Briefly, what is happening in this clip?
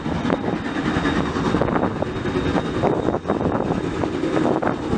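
A steam-hauled passenger train, led by New Zealand Railways Ja class 1271 and Ab class 608 steam locomotives, running through the station without stopping: a continuous loud rush of wheels on rails, with rapid clicks and clatter from the running gear and rail joints.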